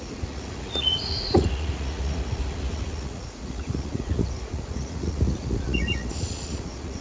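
Outdoor ambience: a steady high insect trill runs throughout, with a few short bird chirps about a second in and again near six seconds. Under it is a low, uneven rumble, which is the loudest part.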